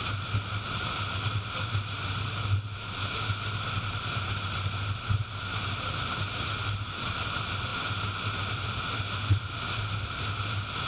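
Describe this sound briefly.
Steady road and tyre noise of a car cruising on a highway, with a constant low hum underneath.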